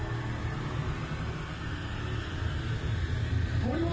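Steady hiss with a low rumble underneath, with no distinct event; a voice-like sound rises right at the end.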